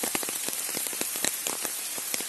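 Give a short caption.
Steady rain falling, with many individual drops tapping close by. A thin, steady high whine sits behind it.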